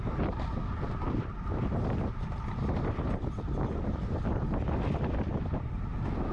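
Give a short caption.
Wind rushing over the microphone of a handlebar-mounted camera on a road bike moving at about 29 mph: a steady, heavy low rumble that never lets up.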